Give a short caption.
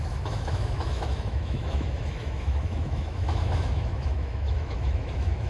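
Double-stack container freight train rolling past at close range: a steady low rumble of steel wheels on rail, with recurring clacks as the wheel sets pass over the rail joints.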